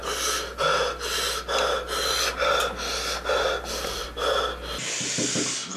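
Rapid, rhythmic gasping breaths, several a second, over a low steady hum: a person panting against the burn of spicy noodles. About four and a half seconds in it gives way to softer hissing breaths.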